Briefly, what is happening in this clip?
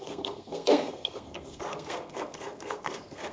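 Scattered clicks and knocks of metal tool parts being handled while the magnetic drill is changed over to a normal drill chuck.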